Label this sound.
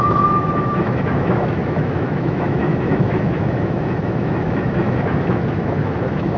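machinery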